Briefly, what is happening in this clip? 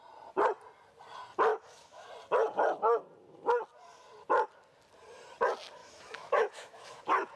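A one-year-old Australian Shepherd barking repeatedly while lunging on a leash: a quick run of barks.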